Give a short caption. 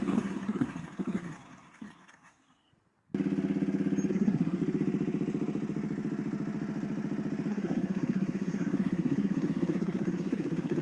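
Small engine of a lifted riding-mower mud buggy running under load, its revs rising and falling as it drives through tall grass.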